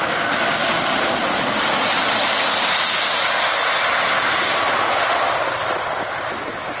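Boeing 777-200ER's twin Rolls-Royce Trent turbofans at take-off thrust during the take-off roll: a loud, rushing jet noise that swells to its loudest about halfway through as the aircraft passes, then fades.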